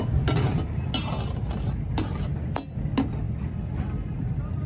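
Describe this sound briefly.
Metal spatula stirring and striking a large iron tawa over food frying in hot oil.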